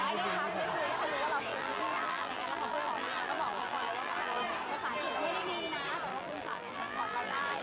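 Speech: a woman talking in Thai, with chatter from a surrounding crowd.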